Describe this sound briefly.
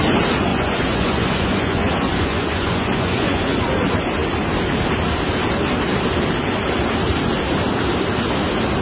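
River in flash flood: a torrent of muddy floodwater rushing past in a loud, steady rush of water.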